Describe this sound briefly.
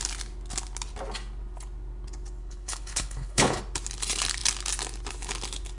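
Foil wrapper of a hockey card pack crinkling as it is torn open and the cards are pulled out.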